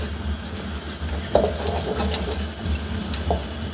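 Whole spices and ginger-garlic paste sizzling in hot oil in a steel pot, with a wooden spoon scraping across the bottom of the pot in irregular strokes as it stirs.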